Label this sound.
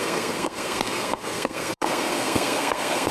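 cleaver chopping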